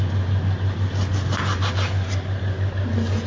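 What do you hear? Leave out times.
Kitchen knife slicing peeled elephant foot yam into thin pieces, striking the wooden chopping board in a few sharp taps, over a steady low hum.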